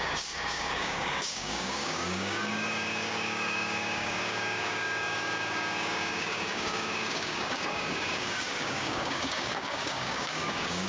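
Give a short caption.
Older International tri-axle dump truck's diesel engine revved up to run the hydraulic hoist as the dump box is raised.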